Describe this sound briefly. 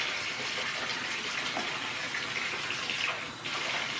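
Water running steadily into a bathtub.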